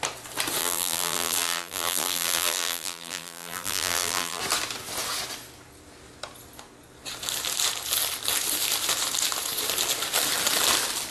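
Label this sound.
paper wrapper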